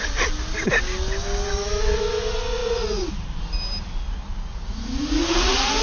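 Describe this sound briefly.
Large quadcopter's 2205 brushless motors and 6-inch propellers whining.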